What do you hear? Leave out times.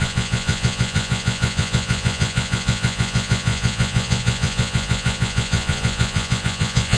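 Wolseley WD8 single-cylinder side-valve petrol stationary engine running steadily.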